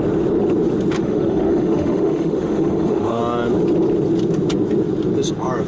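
Tornado wind and rain blasting a car, heard from inside the cabin: a loud steady rush with scattered sharp ticks of debris striking the car. A brief voice cries out about halfway through.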